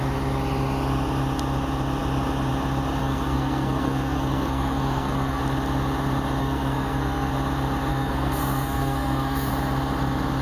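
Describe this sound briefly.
Diesel locomotive engine running steadily, heard close beside the engine compartment.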